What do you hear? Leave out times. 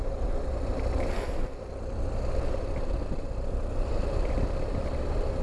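BMW motorcycle engine running at a steady cruise, with a heavy low wind rumble on the microphone.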